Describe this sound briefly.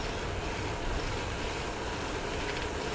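Steady wind rush over the microphone and tyre noise as a mamachari city bicycle rolls along an asphalt street, with a low rumble.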